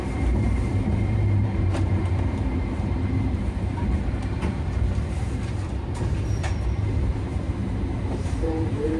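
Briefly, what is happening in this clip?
Running sound of a Sapporo streetcar A1100 low-floor tram heard from inside the car.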